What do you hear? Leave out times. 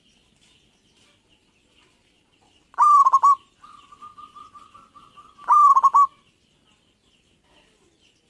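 Zebra dove (perkutut) cooing.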